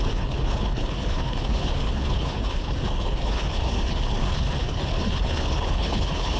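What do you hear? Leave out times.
Heavy rain drumming on a car's roof and windscreen, heard from inside the cabin, over the steady rumble of the engine and tyres on a wet road.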